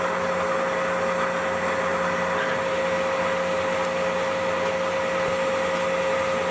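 Large CNC lathe turning a 50 mm mild steel bar while the tool takes a surface cut: a steady machining noise with a constant whine over it. The tool is set about 10 mm above the centre line, so it digs into the stock and the cut runs too hot.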